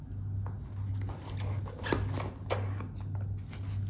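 Hands handling a stainless steel wristwatch in its presentation box: light rustling and handling noise, with two sharp clicks a little over two seconds in. A low hum runs underneath.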